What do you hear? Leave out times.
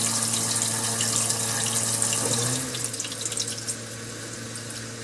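KitchenAid dishwasher's drain pump running with a steady hum while waste water rushes through the drain line, draining without leaks.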